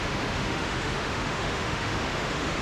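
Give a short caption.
Rushing floodwater of a creek and waterfall swollen with snowmelt and heavy rain: a steady noise of water.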